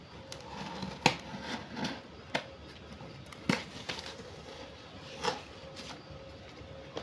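A knife blade slitting packing tape along the seams of a cardboard box: faint, short scrapes and sharp ticks a second or so apart.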